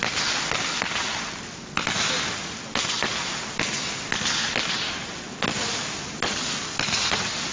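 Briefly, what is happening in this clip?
Power Pearls 96 firework firing its 96 coloured pearls one after another.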